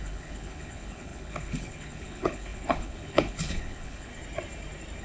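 Computer mouse clicking: about eight short, sharp clicks scattered over a few seconds, the loudest about three and a half seconds in, over a faint low hum.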